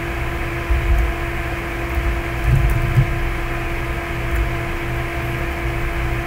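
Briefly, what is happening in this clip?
Steady electrical mains hum with a low rumble and hiss, and a few faint clicks.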